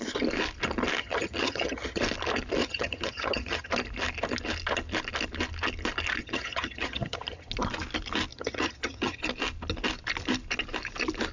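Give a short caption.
Close-miked chewing of a mouthful of rice and napa cabbage kimchi: many crisp crunches as the cabbage is bitten through.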